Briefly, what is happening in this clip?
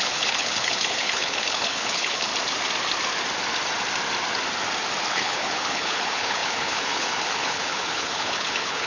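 Water pouring from the pipe spouts of a stone spring fountain into a water-filled stone trough: a steady splashing gush.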